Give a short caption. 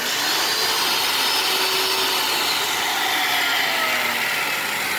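Benchtop mini metal cut-off saw, rated 5,500 rpm, running with no load: its motor whine slowly drops in pitch as it coasts down.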